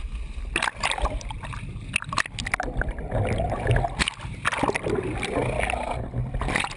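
Water rushing and gurgling over a camera housing plunged under the sea surface beside the boat, with repeated splashes and knocks, over a steady low rumble.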